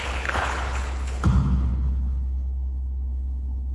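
Concert hall between pieces: a soft rustle, then a single thump about one and a half seconds in. After that the hall goes quiet except for a steady low hum.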